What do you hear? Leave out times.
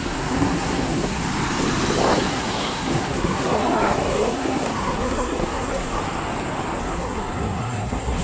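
Outdoor city ambience: a steady low rumble of distant traffic.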